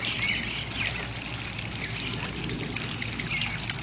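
Steady trickle of water from a small rock-edged garden pond.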